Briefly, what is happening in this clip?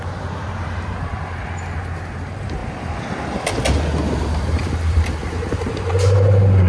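2015 Lexus RC F's 5.0-litre V8 through Valvetronic Designs mufflers with the exhaust valves open, idling steadily.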